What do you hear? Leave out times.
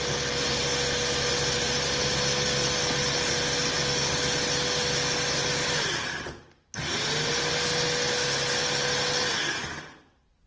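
Electric mini food chopper grinding dry biscuits into crumbs.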